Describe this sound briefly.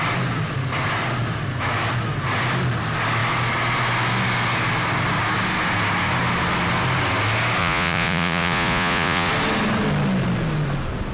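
Heavy vehicle engines running.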